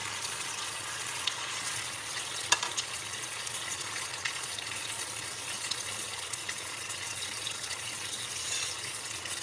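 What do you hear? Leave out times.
Tomato sauce sizzling with a steady hiss in a frying pan as boiled macaroni is tipped in and stirred with a silicone spatula.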